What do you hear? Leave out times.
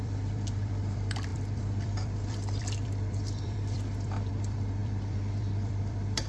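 A thick meat-and-potato curry being stirred in a pot with a silicone spatula.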